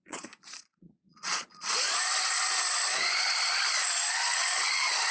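Tamiya DB-01 RC car's 21-turn brushed electric motor and drivetrain whining under throttle, its pitch wavering up and down, with the homemade spiked tyres hissing and scratching on the ice as the car spins and slides. The loud run starts about two seconds in, after a few short clicks, and cuts off suddenly near the end.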